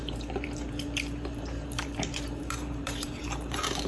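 Close-up mouth sounds of a man eating noodles from a spoon: scattered small wet chewing clicks and smacks, over a faint steady hum.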